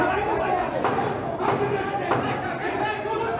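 Several people talking and calling out in a large echoing hall, with three sharp slaps or knocks in the middle.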